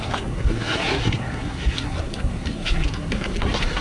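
Handling noise from a body-worn camera rubbing against a jacket, with a low thump about every two-thirds of a second and scattered light clicks. Behind it is a steady wash of river water at the bank.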